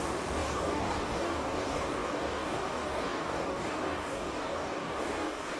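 Kyiv metro train running through a tunnel, heard from inside the car: a loud, steady rumbling noise of wheels on rails and running gear that eases slightly toward the end.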